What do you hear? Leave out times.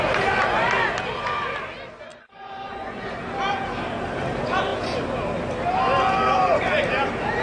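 Players' voices calling out on a rugby pitch, with no clear words, over open-air field noise.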